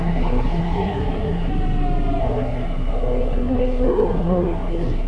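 Hitachi GTO-VVVF inverter and traction motors of a Seibu 6000 series train, heard inside the car, whining as the train brakes into a station. Several tones fall steadily in pitch together as it slows, over the rumble of the running gear.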